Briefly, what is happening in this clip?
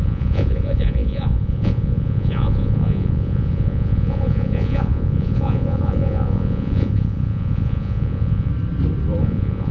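A steady low mechanical rumble with a faint steady whine over it, under scattered voices from a crowd.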